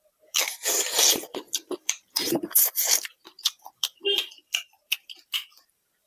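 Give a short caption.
Close-miked eating: a large prawn in malai curry pulled apart by hand and chewed.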